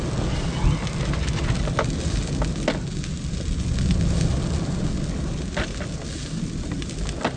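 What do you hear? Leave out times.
Small wood fire burning, with four sharp pops spread through it over a steady low rumble.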